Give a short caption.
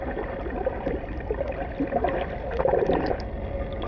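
Water rushing and gurgling around a camera held underwater.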